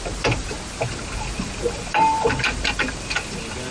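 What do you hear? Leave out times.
Scattered sharp clicks and knocks from fishing gear being handled on a small boat while a snapper is unhooked.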